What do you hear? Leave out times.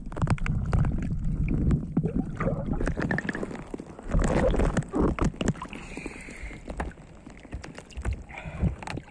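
Seawater sloshing and gurgling around the camera as the spearfisher swims, in uneven surges, with many small clicks and knocks.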